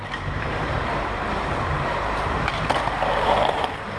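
Skateboard wheels rolling on rough pavement with a steady rumble, with a few sharp clicks from the board. Near the end comes a scraping grind as the board slides along a ledge.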